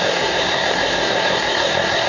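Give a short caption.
AstroAI 12V portable tire inflator's electric compressor running steadily under load while inflating a car tire.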